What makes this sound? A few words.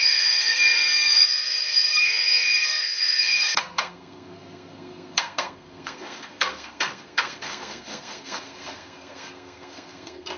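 power tool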